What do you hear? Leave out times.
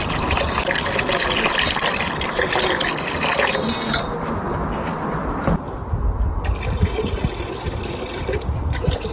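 Water poured from a plastic jug into a plastic bucket, splashing and trickling in several pours with short breaks between them. The bucket is being filled to load a T-slot nut until it gives way.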